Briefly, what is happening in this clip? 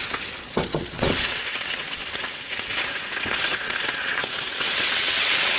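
Food frying in hot oil in a pan.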